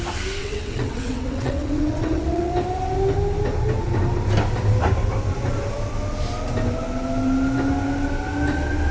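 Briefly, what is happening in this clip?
Seibu 2000 series electric train accelerating away.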